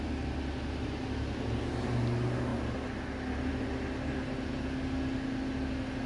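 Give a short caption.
Heavy lifting machinery's diesel engine running steadily with a deep drone.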